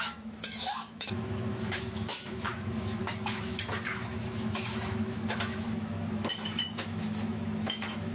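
Ceramic bowls and plates clinking and knocking against trays and the counter in a busy ramen kitchen, over a steady low hum of kitchen equipment. A few of the clinks ring briefly, between about six and a half and seven and a half seconds in.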